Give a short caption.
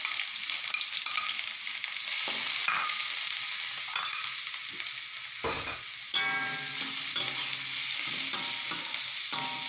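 Spice paste of shallots, garlic, galangal, ginger and lemongrass frying in hot oil in a metal wok, sizzling steadily.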